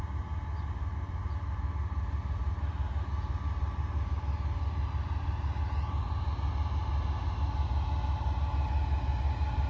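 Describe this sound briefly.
EMD GP38-2 diesel locomotive's 16-cylinder two-stroke engine running, a steady deep rumble with a faint whine that wavers in pitch.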